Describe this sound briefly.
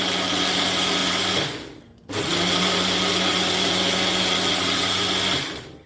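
Bullet-style personal blender running in three bursts.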